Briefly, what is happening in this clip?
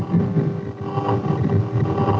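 Audio return from the AN/TPS-25 ground surveillance radar, the Doppler sound of moving light wheeled vehicles. It is a steady hum with an irregular, fluttering low rumble over it.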